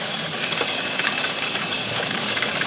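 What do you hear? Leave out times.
A cordless drill spins a Suffolk Super Punch cylinder lawnmower's cutting reel at speed, with an abrasive sharpener pressed against the blades.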